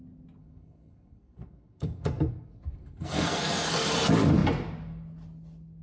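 A few knocks, then a cordless drill driving a short screw through a metal drawer slide rail into the cabinet side, running for about a second and a half and loudest just before it stops.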